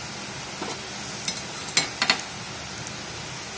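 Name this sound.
pan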